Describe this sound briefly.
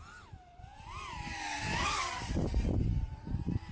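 FPV quadcopter flying, its motors whining in a pitch that swoops up and down with the throttle.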